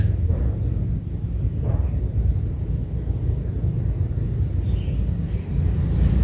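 Garden ambience: a low steady rumble with a bird's short high chirps, three of them a second or two apart, and a few fainter calls.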